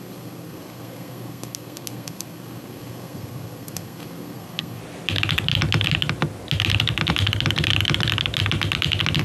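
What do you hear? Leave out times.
Typing on an Akko ACR Top 40, a 40% acrylic top-mount mechanical keyboard with long-pole Akko V3 Cream Yellow Pro switches on a polycarbonate plate: a clean, clacky keystroke sound.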